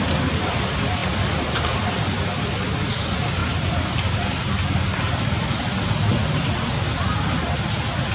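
Outdoor ambience: a steady high buzz of insects that swells and drops roughly once a second, over a low rumble.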